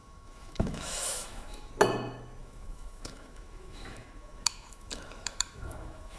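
Chopsticks clicking and clinking against a glass dipping bowl and a plate of boiled dumplings: a handful of separate sharp clinks with a short ring, several in quick succession about five seconds in.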